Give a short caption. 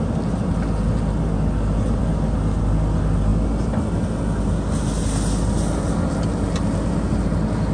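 JCB 3DX backhoe loader's diesel engine running steadily under load while the backhoe digs into an earth bank. A few sharp knocks of the bucket against soil and stone.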